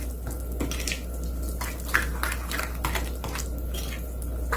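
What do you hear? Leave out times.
Wooden spoon stirring a thick chili-paste seasoning in a ceramic bowl: faint wet squishing with irregular light clicks and scrapes of the spoon against the bowl.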